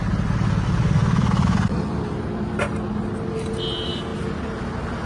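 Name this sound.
motorcycle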